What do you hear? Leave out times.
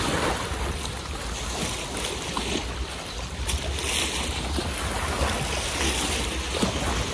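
Water lapping and splashing in small irregular splashes, over a steady wash of water, with wind rumbling on the microphone.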